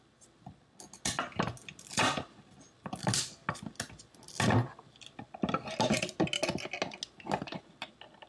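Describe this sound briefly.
Metal parts of a Seagate ST410800N full-height hard drive clinking and knocking as it is taken apart by hand: irregular sharp clicks and clanks with short pauses, a few louder knocks among them.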